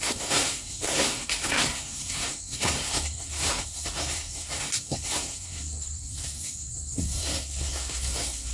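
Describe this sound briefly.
Steady high-pitched insect drone, with scattered knocks, clatters and rustles from planks of leftover building timber being handled and stacked.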